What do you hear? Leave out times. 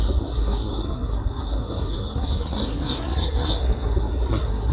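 A small songbird singing.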